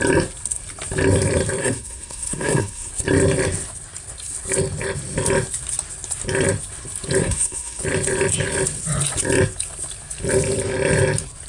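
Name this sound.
pig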